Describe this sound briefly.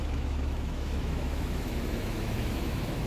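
Steady street traffic noise from passing cars and vans, with a constant low rumble.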